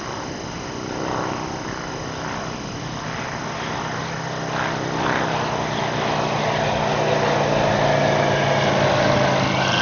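Engine and propeller drone of a Foxbat light aircraft flying low past, growing louder as it comes close and loudest about two-thirds of the way through.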